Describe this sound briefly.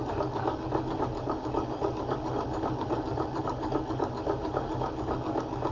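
Electric sewing machine running steadily at speed, stitching a dense appliqué stitch at a stitch length close to zero.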